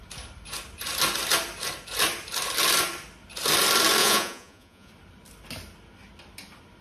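Rapid mechanical rattling and buzzing from work on the metal casing of a gas cooktop: a run of irregular sharp clatters, then a loud buzz lasting about a second around the middle, after which it goes quiet to a low background.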